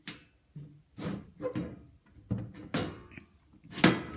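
Sheet-metal cover of a Cutler-Hammer 200 amp automatic transfer switch enclosure being worked open by hand: a series of metal knocks, rattles and scrapes, with the loudest clank about four seconds in.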